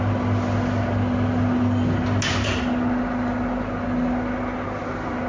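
Motorized projector screen's motor humming steadily as the screen rolls up, with a couple of sharp clicks about two seconds in.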